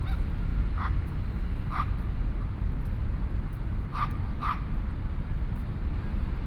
林森公園, Taipei City - Night park
Pedestrian, Traffic Sound, Dogs barking, Traffic Sound, Environmental sounds
Please turn up the volume a little
Binaural recordings, Sony PCM D100 + Soundman OKM II
Taipei City, Taiwan, February 2014